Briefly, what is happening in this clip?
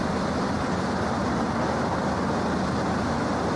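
Level crossing's old electric warning bells ringing continuously while the barriers are down.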